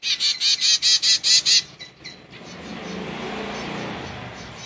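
Zebra finch fledgling giving begging calls while being hand-fed: a fast run of high calls, about six a second, for about a second and a half, then fainter calls continue.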